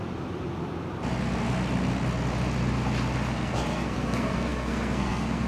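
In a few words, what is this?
boat engine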